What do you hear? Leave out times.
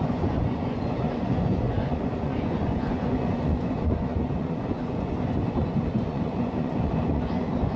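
Train running along the line, heard from inside a coach at the window: a steady rumble of wheels on the track with a low hum.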